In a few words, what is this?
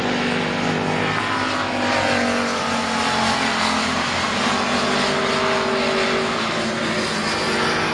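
motorcycle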